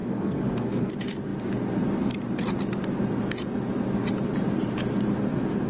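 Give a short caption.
A plastic spatula and a metal spoon scraping and clicking against a ceramic mug as peanut butter is stirred into mug-brownie batter, with scattered light clicks over a steady low hum.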